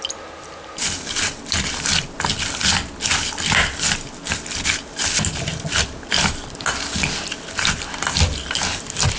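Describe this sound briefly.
Silicone spatula tossing shredded daikon salad in a stainless steel bowl: wet rustling and scraping, with several sharp clicks of the spatula against the metal.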